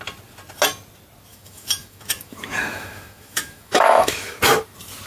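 Hand deburring tool scraping and clicking in a drilled hole in an aluminium charge pipe, chamfering the inside edge, then metal knocks and clinks as the pipe is set down on the steel bench, loudest about three and a half seconds in.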